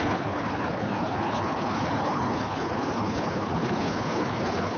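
Steady city traffic rumble and hiss, a little louder in the first half-second.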